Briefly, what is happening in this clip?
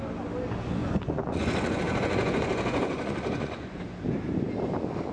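Wind and road noise on the microphone of a camera carried on a moving bicycle in city traffic.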